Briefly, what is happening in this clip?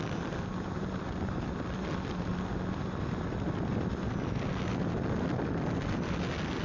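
S650 hexacopter in flight.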